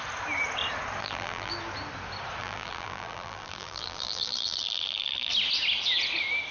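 Songbirds singing: rapid trills and short chirps near the start and again more strongly in the second half, over a soft steady hiss.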